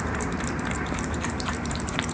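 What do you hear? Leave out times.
Opossums eating yogurt: irregular sharp mouth clicks and smacks over a steady background hiss.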